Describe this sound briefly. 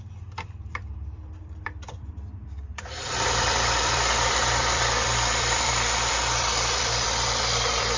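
1x30 benchtop belt sander switched on through its new rocker switch after a few light clicks.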